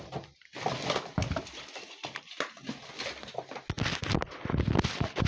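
Clear plastic bags crinkling and rustling as small plastic toy parts are handled and unbagged, with scattered clicks and a few dull knocks. It gets busier and louder about four seconds in.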